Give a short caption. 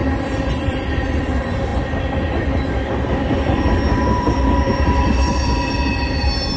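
Railroad tank cars of a freight train rolling past close by: a steady rumble of steel wheels on the rails, with thin high wheel squeals coming and going.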